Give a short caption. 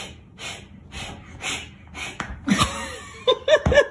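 A man laughing hard.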